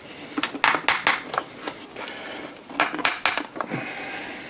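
Sharp metallic clicks in two quick bursts of three or four, about one seconds in and again about three seconds in. A steel screwdriver is knocking against a gear-shift lever that salt corrosion has seized in a Mercury 2.5 hp outboard's casing, as the lever is worked back and forth.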